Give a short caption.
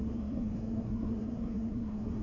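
Scania Omnicity city bus diesel engine heard from inside the passenger cabin, humming steadily at idle.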